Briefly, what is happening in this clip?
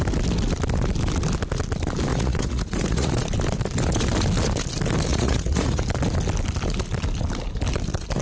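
Wind buffeting the microphone and the rumble and rattle of a mountain bike's knobby tyres over a rough dirt trail at speed, loud and steady throughout.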